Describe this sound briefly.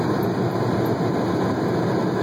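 Steady road and engine noise of a car driving through a traffic circle, heard inside the cabin; an even rumble and hiss that stays level throughout.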